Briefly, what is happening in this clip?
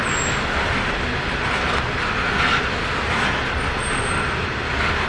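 Loaded coal hopper wagons of a long freight train rolling steadily past, with a steady rumble of wheels on rail.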